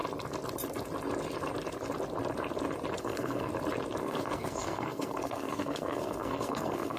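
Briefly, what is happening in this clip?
Pot of sinigang broth boiling on the stove: a steady, dense bubbling full of small pops.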